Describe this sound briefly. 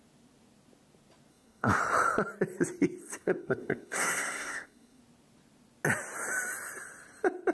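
A person close to the microphone coughing in repeated fits.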